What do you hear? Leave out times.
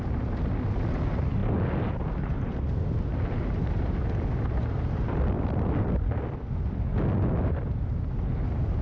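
Heavy wind buffeting on a GoPro Hero 9's microphone at riding speed, mixed with the knocks and rattles of a mountain bike over rough trail.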